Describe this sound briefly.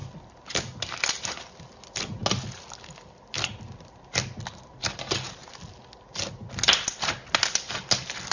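Green fluffy slime studded with small foam beads being poked, pressed and stretched by hand. It makes irregular sharp clicks and crackles.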